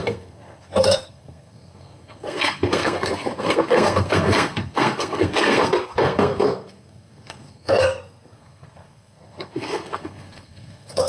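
Sodium hydroxide (caustic soda) being scooped out of a plastic tub with a plastic scoop and tipped into a glass beaker: the solid pieces rattle and clink against plastic and glass in several short bursts with brief pauses between them.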